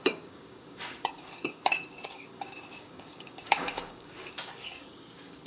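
Metal spoon clinking against a glass jar in irregular, scattered taps while stirring Epsom salt into hot water to dissolve it.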